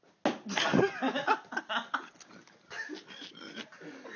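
A sudden loud hit about half a second in, followed by a man's yelps and pained groaning, likely from a ball thrown into the groin.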